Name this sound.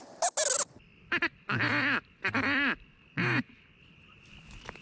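duck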